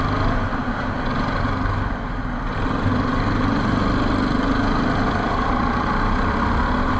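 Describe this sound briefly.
Go-kart engine running at speed from on board, its pitch repeatedly rising and falling as the kart accelerates down the straights and slows for the corners.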